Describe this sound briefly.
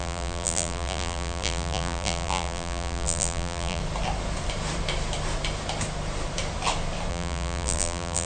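Computer mouse clicking now and then, in short irregular clicks over a steady low hum.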